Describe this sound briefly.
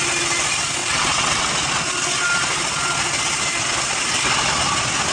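Homemade band sawmill running steadily as teak boards are fed through its blade.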